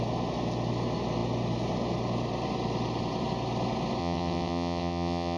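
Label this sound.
truck engine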